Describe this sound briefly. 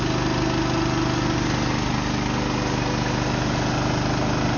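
Small gasoline engine of a walk-behind mower running steadily with a rapid pulse, cutting tall grass and brush, its pitch shifting a little as it takes up load.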